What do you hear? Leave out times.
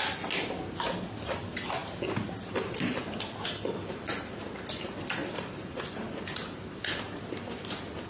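Close-up eating sounds.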